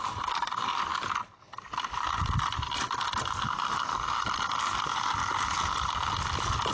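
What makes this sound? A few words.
toy motor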